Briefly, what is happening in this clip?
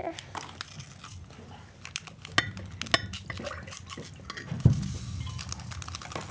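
Kitchen utensils clinking and knocking: dishes, pots and cutlery being handled.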